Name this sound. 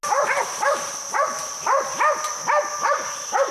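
dog bark, gunshot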